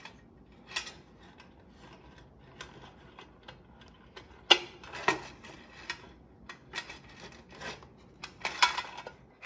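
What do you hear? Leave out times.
Hands handling a titanium lunchbox and its silicone seal ring: scattered sharp metal clicks and taps.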